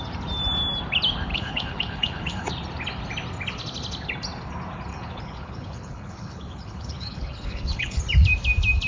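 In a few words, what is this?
songbird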